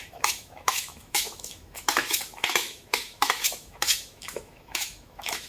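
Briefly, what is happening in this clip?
Close-miked eating of jajangmyeon (black-bean-sauce noodles): slurping noodles and chewing, heard as rapid, irregular mouth clicks and smacks that come in clusters.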